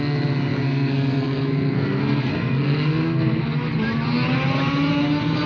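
Race car engines running at speed on a dirt track, with a steady pitch that sags slightly, then climbs over the second half as the cars accelerate.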